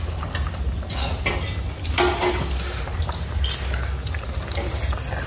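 Scattered light clicks and taps of spoons and chopsticks against bowls and a pot while people eat, over a steady low hum.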